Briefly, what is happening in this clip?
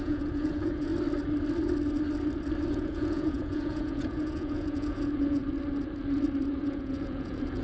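Steady hum and low rumble of riding along on a bicycle, the road and wind noise picked up by a camera carried on the bike, unchanging throughout.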